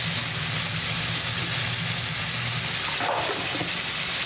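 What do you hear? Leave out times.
Chicken drumsticks and thighs frying in oil in a wok: a steady sizzle.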